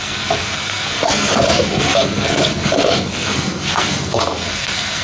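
Metal wok ladle scraping and knocking against a wok as garlic scapes and shredded pork are stir-fried, in repeated strokes starting about half a second in, with a few sharp clinks in the second half, over a steady low hum.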